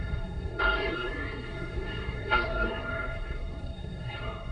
On the market square. First the sound of some passengers crossing the square then distant hour bells from the castle and old town hall followed by the evening bells of the new town hall. Its 10 p.m.
soundmap d - topographic field recordings and social ambiences
Rudolstadt, Germany, 6 October 2011, 14:10